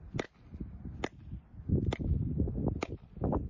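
An axe, head down on a section of steel railroad track, banged down four times about a second apart: sharp knocks that drive a glued black ash wedge into the sugar maple handle to tighten a loose axe head.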